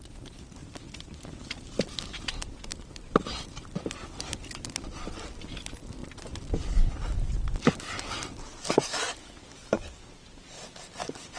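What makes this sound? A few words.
axe and cleaver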